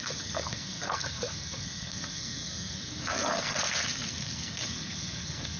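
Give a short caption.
Steady trickling of shallow stream water with scattered splashes from macaques wrestling in it.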